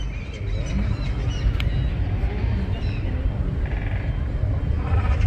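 People's voices in the background with scattered short bird calls over a steady low rumble.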